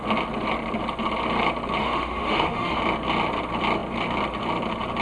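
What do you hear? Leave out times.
Electric food processor running steadily, its blades churning frozen banana chunks, dates and carob powder that are still at the crumbly, cookie-dough stage before turning creamy.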